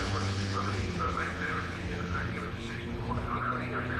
british motorcycle grand prix 2019 ... moto three ... free practice one ...contd ... inside maggotts ... some commentary ... lavalier mics clipped to bag ... background noise ... the disco in the entertainment zone ..?